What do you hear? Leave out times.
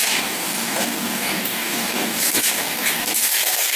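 Hands packing a gift box: bubble wrap and packaging rustling and crinkling in short irregular bursts, with a few light knocks as the box is handled, over a steady background hiss.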